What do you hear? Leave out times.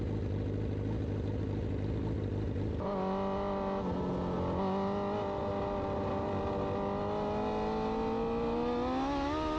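A Restricted 600 micro sprint car's 600cc motorcycle engine, heard from the cockpit. It runs at a low steady note.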